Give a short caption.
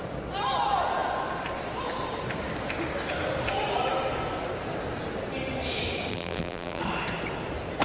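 Badminton rally.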